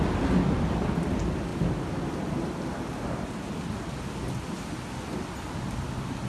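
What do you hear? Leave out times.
Thunderstorm with heavy rain falling steadily, under rolling thunder.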